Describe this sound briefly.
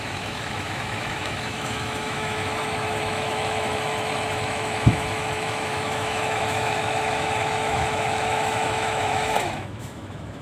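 Small DC toy motor switched on and running steadily with a constant hum as it drives the plastic paddle wheels of a homemade boat.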